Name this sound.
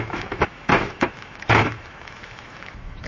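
knocks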